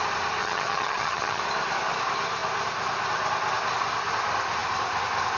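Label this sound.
motorcycle engine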